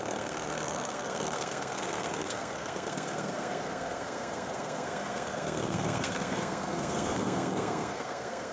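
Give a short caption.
John Deere 2038R compact tractor's three-cylinder diesel running steadily, driving a PTO-powered Baumalight 1P24 stump grinder dragged through the dirt to chew out the last roots of an ash stump below ground level.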